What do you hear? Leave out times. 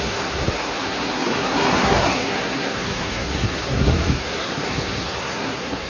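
Large, steep waterfall (Furebergfossen) pouring down bare rock: a steady, loud rush of falling water. Irregular low buffets of wind on the microphone come and go throughout.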